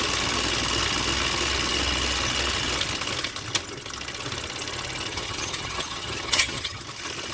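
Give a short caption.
Film projector running, a steady mechanical whir with hiss and a low hum.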